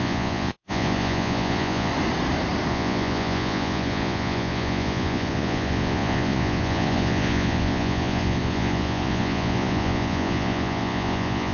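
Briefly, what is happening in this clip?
Ocean surf breaking over rocks.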